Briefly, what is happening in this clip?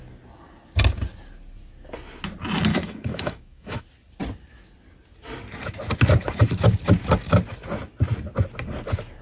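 Handling noise from hand work on a car's rear suspension: scattered clicks, knocks and scraping of metal and plastic parts.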